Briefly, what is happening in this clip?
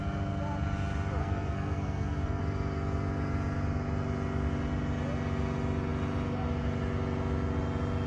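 Fresh Breeze Monster 122 paramotor engine and propeller running steadily in flight overhead: an even drone with several held tones.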